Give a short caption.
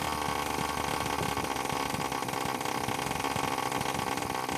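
Homemade single-cylinder two-stroke model engine running on a gasoline and oil mix, a fast, steady buzzing note.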